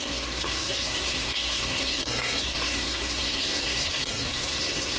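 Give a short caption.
Water running steadily, like a tap into a sink, with a fine splashing crackle.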